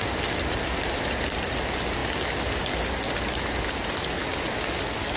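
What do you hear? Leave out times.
Heavy rain falling steadily through woodland, a constant hiss with scattered louder drops ticking.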